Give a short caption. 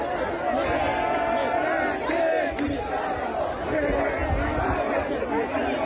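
A crowd of children chattering and calling out over one another, many voices overlapping with no single speaker standing out.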